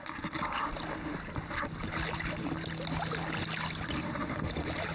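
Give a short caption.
Water sloshing and lapping along the hull of a Hobie Mirage i12S inflatable kayak as it is pedaled along, with small irregular splashes. A faint low hum comes and goes.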